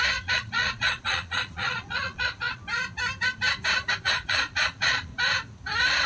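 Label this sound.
chicken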